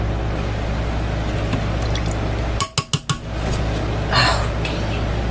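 Cookware being handled in the kitchen: four quick sharp taps close together about two and a half seconds in, then a short rustle, over a steady low hum.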